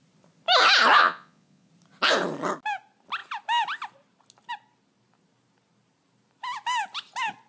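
Puppy barking: two rough barks, then two quick runs of short high-pitched yips.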